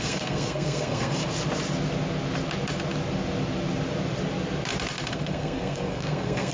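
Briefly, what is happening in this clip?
Scraping and rubbing during kitchen food prep over a steady machine hum.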